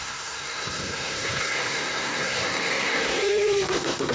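Cordless drill driving a screw through plywood into a wooden frame, its motor whining steadily with the pitch sagging slightly as the screw bites, then stopping just before the end.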